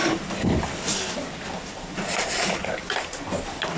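A few faint, scattered knocks and rustles of a person moving about close by in a straw-bedded stable, with a dull thump under a second in.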